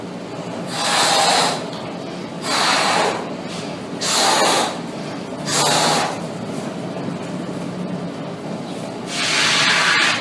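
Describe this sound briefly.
Latex balloon being blown up by mouth.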